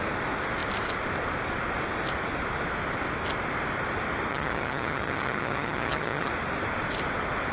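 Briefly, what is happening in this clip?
Loud, steady rush of airflow over a model aircraft's onboard camera microphone in flight, with a few brief higher hisses.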